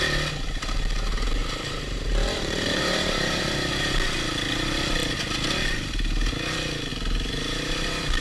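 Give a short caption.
KTM 450 four-stroke single-cylinder dirt bike engine, heard from on the bike, revving up and down at low trail speed as it works through mud and swamp water.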